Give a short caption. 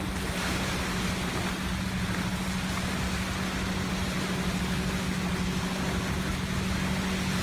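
Wind and small waves at the lakeshore, under a steady low hum.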